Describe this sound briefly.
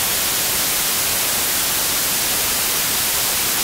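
Loud, steady static hiss, brightest in the high range and unchanging throughout, with no other sound heard through it.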